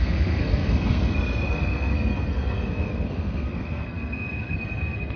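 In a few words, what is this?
freight train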